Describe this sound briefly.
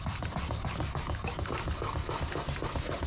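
Wet sanding of a plastic car headlight lens by hand with 1500-grit waterproof sandpaper.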